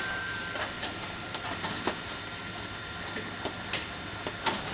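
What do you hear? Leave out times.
CNC machining centre drilling deep holes into a metal block without coolant, with chips rattling and clicking against the machine guarding over a steady high whine.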